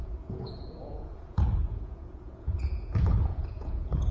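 Basketball bouncing on a hardwood gym floor, a few separate heavy thumps, with sneakers squeaking in short high chirps as players cut and stop.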